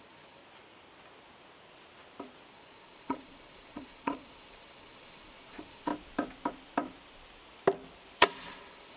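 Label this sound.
wood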